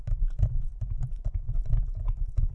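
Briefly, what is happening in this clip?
Boston Terrier puppy chewing and gnawing on a black cable.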